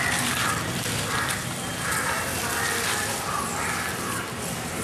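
Birds calling over and over in short calls, with a few sharp crackles of dry leaf litter.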